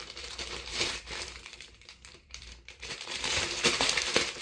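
Plastic packaging crinkling as it is handled, in irregular bursts, with a quieter pause in the middle.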